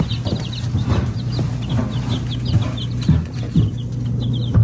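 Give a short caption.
A brood of young chicks peeping continuously, many short high peeps overlapping, over a steady low hum.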